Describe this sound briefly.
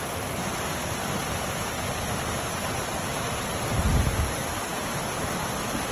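Steady rush of water splashing down a small tiered rock waterfall into a shallow pool.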